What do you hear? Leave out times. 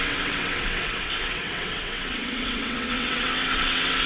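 KTM 125 two-stroke enduro motorcycle running under way. The engine note holds, rises and drops in steps several times, with a steady rush of wind on the helmet-mounted microphone.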